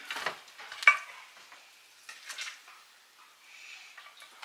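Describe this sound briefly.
Cutlery and utensils clinking and scraping against dishes and a baking pan, with faint sizzling from the glazed ribs fresh out of a hot oven.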